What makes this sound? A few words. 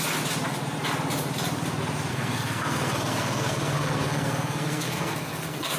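engine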